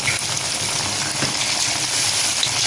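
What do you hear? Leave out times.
Batter-coated bitter gourd slices deep frying in hot oil: a steady sizzle with occasional crackles as more slices are dropped in.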